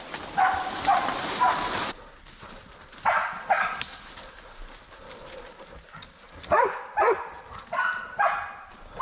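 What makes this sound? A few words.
dog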